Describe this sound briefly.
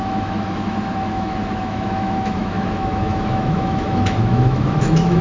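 Pesa 120Na Swing low-floor tram running, heard from inside the passenger saloon. Its drive gives a steady high whine over the rumble of the wheels.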